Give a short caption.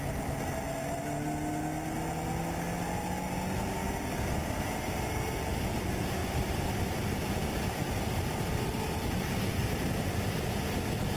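Race car engine running hard, heard from on board with wind and road noise underneath. The note holds fairly steady for most of the time.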